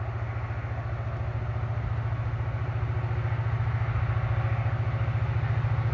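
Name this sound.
engine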